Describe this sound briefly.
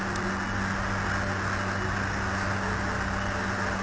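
Steady low hum and noise from the nest camera's outdoor microphone, even throughout, with no falcon calls.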